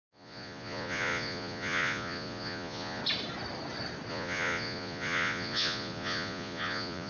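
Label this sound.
bird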